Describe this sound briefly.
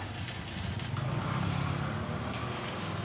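Electric arc (stick) welding on a steel gate.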